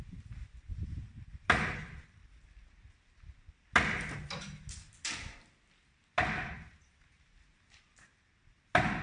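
Sledgehammer blows on a balcony being demolished: five heavy strikes about every two seconds, each ringing briefly, with a short clatter after the middle one.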